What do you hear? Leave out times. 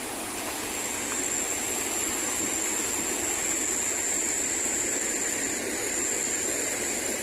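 Water rushing over rocks in a small river cascade, a steady hiss that grows slowly louder, with a thin steady high whine above it.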